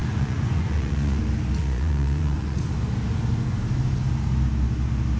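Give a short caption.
Steady low engine rumble, as from nearby motor traffic.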